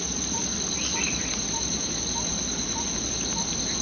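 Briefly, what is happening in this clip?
Steady, high-pitched chorus of insects chirring, with a few faint short bird calls and two brief sharp clicks.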